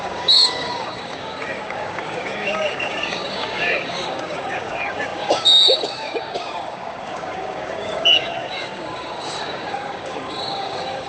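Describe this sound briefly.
Wrestling-arena crowd noise: constant babble and shouting voices.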